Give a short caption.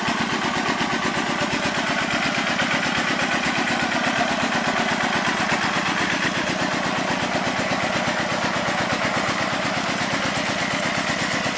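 Small diesel engine running steadily at a constant speed, driving the water pump that jets water down the hole to drill a well.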